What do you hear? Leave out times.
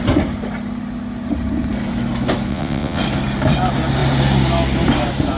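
Terberg electric OmniDEKA bin lift on a Dennis Elite 6 refuse truck raising a wheeled bin with a steady motor hum.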